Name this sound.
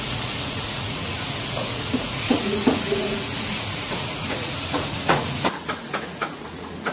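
wooden planks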